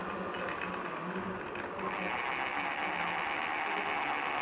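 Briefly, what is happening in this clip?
Miniature dynamo driving a scale model drill press through a flat belt, running with a fast, even mechanical clicking.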